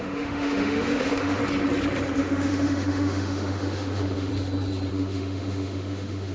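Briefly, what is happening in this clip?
Lawn mower running steadily.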